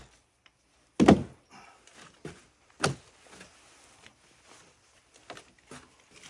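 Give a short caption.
Irregular knocks and thuds, as of hard objects being handled and set down.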